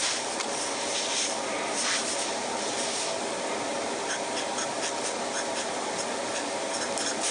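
Gold flex nib of a Mabie Todd Swan 3220 fountain pen scratching across Rhodia paper in short, irregular strokes as it writes.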